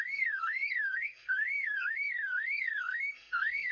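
Superb lyrebird mimicking a car alarm: a whistled tone that sweeps up and down about three times a second, in phrases broken by two brief pauses.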